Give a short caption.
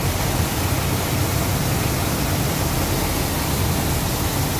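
Storm runoff cascading down a rock face in a steady rush of water, with a low rumble underneath.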